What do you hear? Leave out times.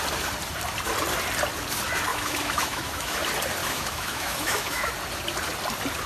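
Wading through shallow muddy floodwater: steady sloshing and splashing, with scattered sharper splashes.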